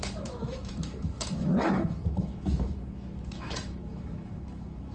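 Dogs whining and yipping, with a short falling whine near the start and one louder yelp about two seconds in. Scattered light clicks run through it.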